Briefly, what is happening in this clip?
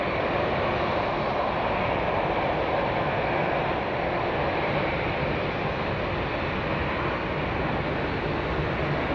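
Boeing 787-8 Dreamliner's GEnx-1B turbofan engines running as the airliner taxis: a steady, loud jet rumble and hiss with a faint high fan whine.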